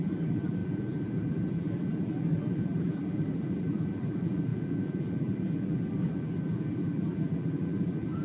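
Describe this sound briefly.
Jet airliner's engines during takeoff and initial climb, heard from inside the cabin: a loud, steady low roar with a constant high whine over it, easing slightly as the climb goes on.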